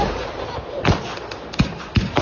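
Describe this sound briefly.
Fireworks display.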